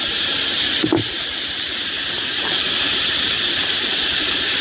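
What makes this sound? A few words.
stones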